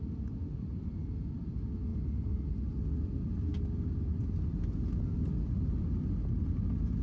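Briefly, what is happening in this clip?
Cabin rumble of an Airbus A320-family airliner landing and rolling out on the runway, heard from a window seat over the wing: a loud, steady low rumble with a steady engine hum.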